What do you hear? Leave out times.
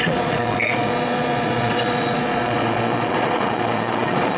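A steady low hum made of several even tones.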